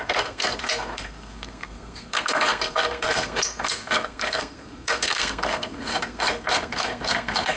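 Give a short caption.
Quick runs of small metallic clicks and taps: a screwdriver turning screws through copper heat-sink brackets into a PlayStation 3's metal chassis, with the brackets handled against the metal.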